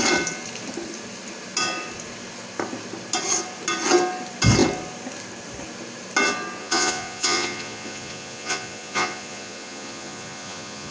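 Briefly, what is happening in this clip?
Chopped garlic sizzling in hot oil in a thin metal wok, stirred with a metal spatula. The spatula's repeated clanks and scrapes against the wok ring out over a steady sizzle.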